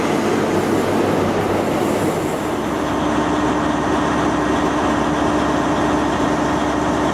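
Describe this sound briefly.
Class 43 HST power car's diesel engine running as the InterCity 125 moves through the station, with steel wheels on the rails.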